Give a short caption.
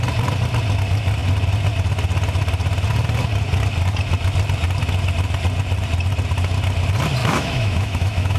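Super Pro dragster's engine running at low speed with a steady, deep note as the car rolls along.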